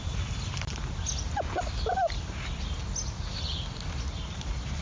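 Eurasier puppy giving three short whines in quick succession about one and a half seconds in.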